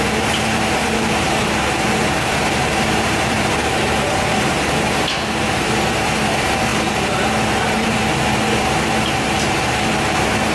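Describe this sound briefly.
Steady hum and hiss of workshop background noise.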